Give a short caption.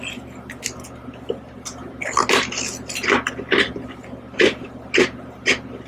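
Eating sounds.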